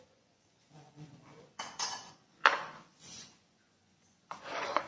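Glass bowls being handled on a wooden board: a few clinks and knocks, the sharpest about two and a half seconds in, then a longer sliding, handling noise near the end.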